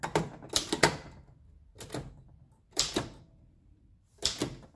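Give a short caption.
Oliver No. 5 typewriter being typed on: rapid bursts of clacking keystrokes as its typebars strike the platen, broken by short pauses.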